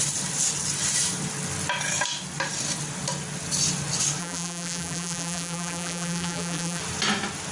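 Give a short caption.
Water at a rolling boil in a non-stick pan, hissing and bubbling steadily over a low hum, as roasted vermicelli is tipped in from a plate.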